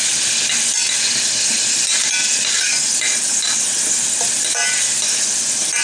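Butter and sugar glaze bubbling and sizzling in a stainless steel saucepan as it reduces after being deglazed with water, while a metal spoon stirs chestnuts through it, clinking irregularly against the pan.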